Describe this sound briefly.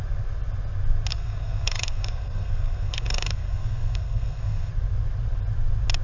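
A car driving slowly, with a steady low rumble of road and wind noise picked up by a camera mounted outside the car.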